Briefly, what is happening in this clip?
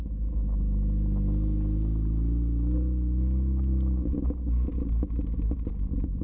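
A supercharged 2005 Mini Cooper S R53 running through an Alta cat-back exhaust and Alta intake, heard close to the tailpipe. It drones steadily while cruising.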